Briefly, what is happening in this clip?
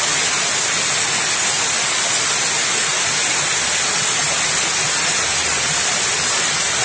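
Waterfall: water falling and splashing in a steady, hissing rush.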